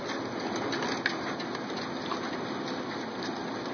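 Baby mini pigs faintly chewing and snuffling blueberries at a feeding bowl, with a few small smacking clicks.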